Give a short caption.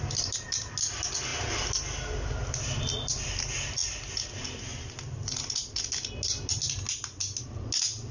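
Plastic and metal Beyblade spinning-top parts being snapped together by hand.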